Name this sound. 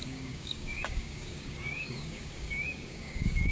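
animal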